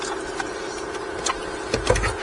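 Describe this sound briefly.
Scattered clicks and knocks of hard plastic parts handled under a car dashboard while a blower motor is fitted into its housing, over a steady hum.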